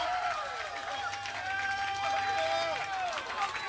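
Club audience cheering, whooping and clapping, with several voices yelling over one another and no band playing.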